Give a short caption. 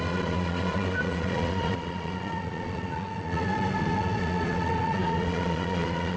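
SANY SR150C rotary drilling rig running.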